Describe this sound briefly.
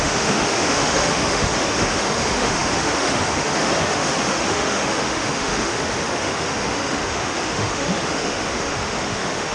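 River whitewater rushing and churning steadily around a raft, with a few brief knocks scattered through.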